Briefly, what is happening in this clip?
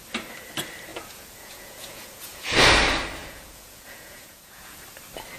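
Handling sounds of a wire cage being carried and loaded into a car boot: scattered light clicks and knocks.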